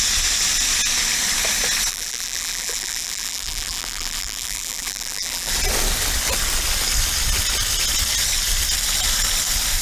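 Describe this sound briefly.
Back bacon rashers frying in a small pan.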